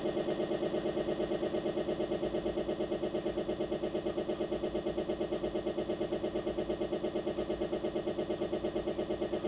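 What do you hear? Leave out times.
Helicopter rotor and engine sound.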